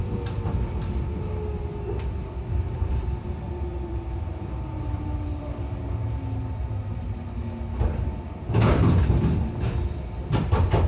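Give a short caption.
A 415 series electric train's motor car running and slowing down, heard from inside the car. The traction motor and gear whine falls steadily in pitch over the steady rumble of the wheels.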